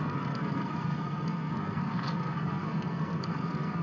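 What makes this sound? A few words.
sizzling steak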